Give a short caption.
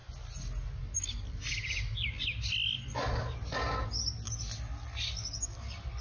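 Birds chirping in the trees.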